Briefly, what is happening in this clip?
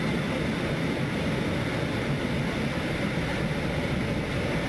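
Even rushing noise of a moving train, heard at an open carriage doorway while it runs along the line.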